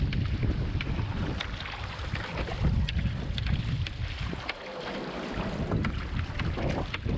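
Strong wind buffeting the microphone over the hiss and splash of wind-chopped ocean water, with many small sharp spray ticks. The low rumble eases briefly about four and a half seconds in.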